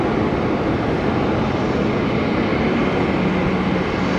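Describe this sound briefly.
Jet engines of an Airbus A340-300 (four CFM56-5C turbofans) running as the airliner rolls out and turns off the runway after landing: a steady jet rumble with a whine. It grows a little louder.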